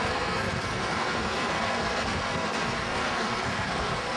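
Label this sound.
stream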